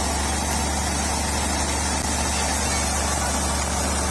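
Sharif wheat thresher running under load as cut wheat is fed into it: a loud, steady mechanical drone with a constant low hum and a noisy rush over it.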